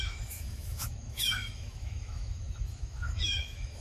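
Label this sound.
bird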